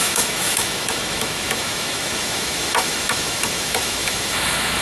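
Hard-boiled egg tapped against a park bench to crack its shell: a run of light, sharp taps about three a second, a short pause, then a second run of taps that begins with the loudest one.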